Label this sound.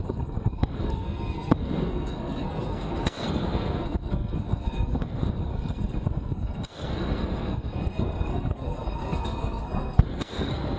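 wind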